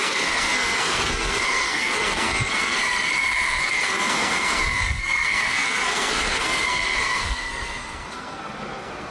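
Electric commuter train running past on the line: a steady rumble with a high-pitched whine and low knocks of the wheels over rail joints. It fades as the last car clears, about seven and a half seconds in.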